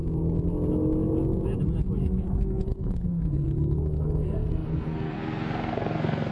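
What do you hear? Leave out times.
Renault Mégane R.S.'s turbocharged four-cylinder engine running hard on a racetrack, its pitch climbing and dropping with throttle and gear changes. The sound changes abruptly a few times as separate passes are cut together.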